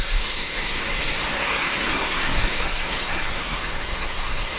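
N-gauge model freight train running along the track: a steady rattle of wheels on rail with the locomotive's small motor, over a low hum.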